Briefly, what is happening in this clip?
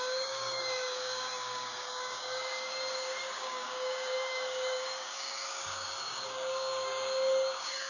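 Bosch Colt corded compact router running at its top speed setting with a plunge bit, carving a freehand groove into a wooden board: a steady high whine whose pitch dips slightly now and then as the bit bears into the wood.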